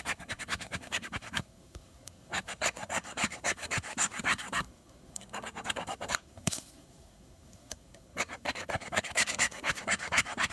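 Plastic scratcher tool scraping the coating off a lottery scratch-off ticket in quick strokes. The scraping comes in four bursts with short pauses between, and there is a single sharp tick about six and a half seconds in.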